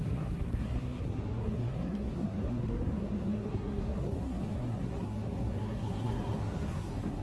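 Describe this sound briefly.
Car wash tunnel dryer blowers blowing air over the car, heard from inside the cabin.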